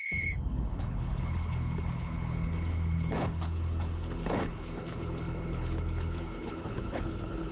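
A shrill officer's whistle blast cuts off about half a second in, the signal to go over the top. A low, steady rumble follows, with a few scattered knocks and clicks.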